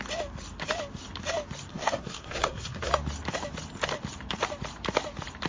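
A foot-operated floor pump being stamped in quick, regular strokes to inflate a bicycle tyre through a Schrader valve, about two strokes a second. Each stroke gives a sharp clack and a brief squeak.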